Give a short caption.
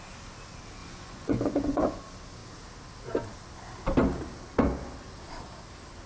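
Scattered knocks, clicks and thumps of hands and tools on pump parts as the wet end of a Taco FI series pump is worked out of its casing. Light ticks come first.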